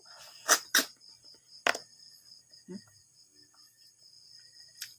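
Crickets chirping in a steady, high, pulsing chorus. Over it come a few sharp clicks or smacks, three close together in the first two seconds and one more near the end.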